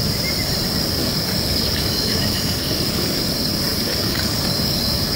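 Insects droning in one steady high-pitched band, over a faint low background rumble.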